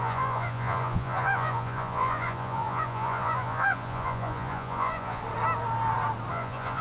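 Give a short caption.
A flock of Canada geese honking, many short calls overlapping throughout, over a steady low hum.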